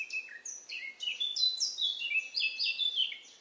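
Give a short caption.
A songbird singing in three long bouts of rapid, varied, high-pitched chattering notes, with quiet gaps between them.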